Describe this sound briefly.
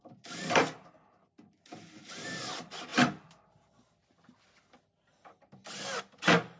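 Cordless drill/driver driving small screws to fix the cabinet's metal leg fittings, running in about nine short bursts.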